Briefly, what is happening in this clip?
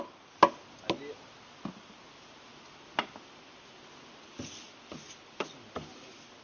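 Mallet knocking a paving slab down into its sand bed to level it.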